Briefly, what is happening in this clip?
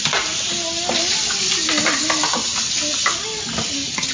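Kitchen faucet running into a stainless-steel sink while plastic bowls and plates are rinsed under it, with frequent clattering knocks as the dishes are handled against the sink.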